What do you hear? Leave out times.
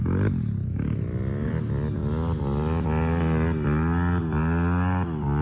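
Motorcycle engines revving hard, their pitch repeatedly rising and falling as the throttle is blipped during wheelspins in loose dirt. The sound changes abruptly several times as one bike gives way to another.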